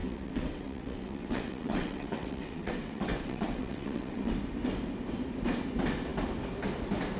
Gare, Strasbourg, France - ElectricTrain
Départ quai no4 du train à Destination de Lyon